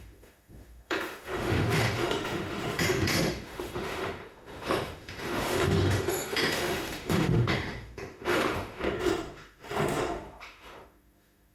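Tools and metal parts being handled off to the side: irregular clattering and rattling that starts about half a second in and stops shortly before the end.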